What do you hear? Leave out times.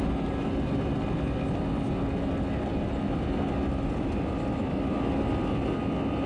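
Airliner turbofan engines at takeoff power, heard from the cabin beside the wing: a loud, steady rumble with a whining tone over it through the takeoff roll and climb-out.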